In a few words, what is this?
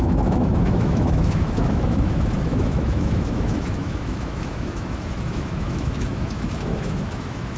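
thunderstorm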